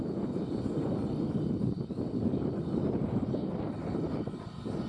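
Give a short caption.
Train passing close by: a steady, loud rumble of wheels and wagons on the track.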